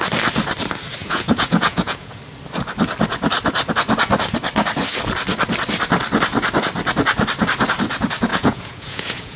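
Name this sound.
scratch ticket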